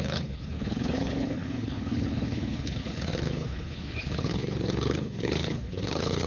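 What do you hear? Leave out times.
Can-Am 400 XT ATV's single-cylinder engine running under load, its pitch rising and falling as the throttle is worked over rough ground.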